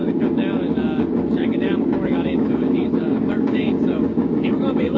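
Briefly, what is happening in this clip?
Steady low drone of engines running at the dirt track, with voices talking over it.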